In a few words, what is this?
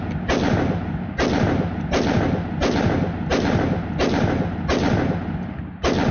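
rifle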